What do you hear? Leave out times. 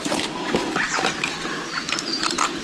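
Plastic poly pipe fittings being handled and pushed together: a string of irregular sharp clicks, knocks and scrapes.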